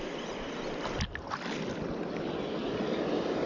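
Steady wash of waves on the shore mixed with wind buffeting the microphone, broken by one sharp knock about a second in.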